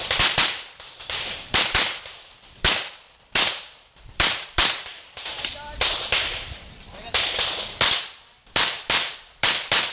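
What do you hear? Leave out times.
Semi-automatic pistol fired in quick pairs and short strings of shots.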